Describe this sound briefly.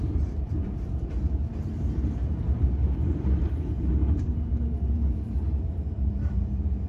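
MTR M-Train running along the line, heard from inside the car: a steady low rumble of wheels on rail, with pitched motor tones that slide down in pitch several times and scattered sharp clicks of the wheels over the track.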